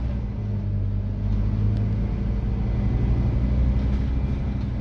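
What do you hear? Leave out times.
Scania N230UD OmniDekka double-decker bus's five-cylinder diesel engine running under way, heard from inside the upper deck: a steady low drone whose note rises and falls as the bus pulls away and eases off. A few brief sharp clicks are heard from the bus.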